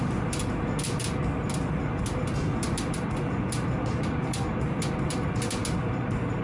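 Coffee beans at second crack in the oven: many faint, quick crackles coming consistently at an irregular pace, like a fire crackling in a fireplace, over steady background noise. Second crack is the roasting stage after first crack that signals the beans are close to done.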